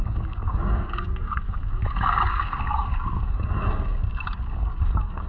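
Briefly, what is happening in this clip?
Underwater ambience heard through a waterproof action-camera housing held below the surface.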